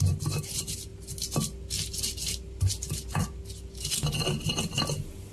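A stone pestle crushing and grinding shallots and garlic in a rough stone mortar (cobek): irregular knocks of stone on stone with scraping strokes between them.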